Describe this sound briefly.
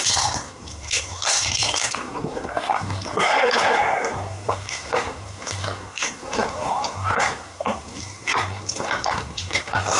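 Metal chopsticks knocking and scraping against the ingredients and pot of seafood ramen: many short irregular clicks and handling sounds.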